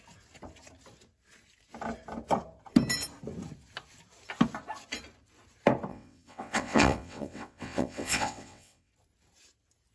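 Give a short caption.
Irregular clunks, knocks and scraping as an old coilover strut is worked free and pulled out of a car's front suspension.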